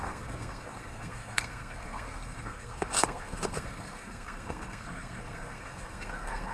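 Metal spatula scraping and scooping dry fried tempeh relish out of a wok into a glass bowl, the crumbly tempeh rustling softly. A few light clinks of the spatula against the wok or bowl come about one and a half, three and three and a half seconds in.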